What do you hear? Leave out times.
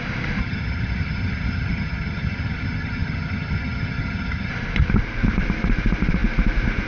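Steady machinery drone of a combine harvester heard inside its cab while harvesting corn, with scattered sharp knocks and clunks.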